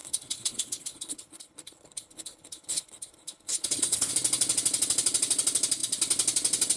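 Basset-Lowke Tangye model single-cylinder horizontal engine running on compressed air: quick, even exhaust beats, each with a hiss as air is admitted to the cylinder and the slide valve knocks on the port face. The beats are quiet and uneven at first, then turn loud and steady about four seconds in. The engine is running slightly freer with its valve timing set a little retarded.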